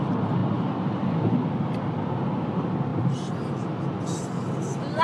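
Steady road and engine noise of a moving car heard inside the cabin, after a brief dropout of all sound at the very start. A woman's voice starts near the end.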